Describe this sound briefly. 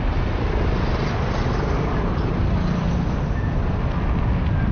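Road traffic along a town street heard from a moving bicycle: a steady low rumble with cars and trucks swelling past.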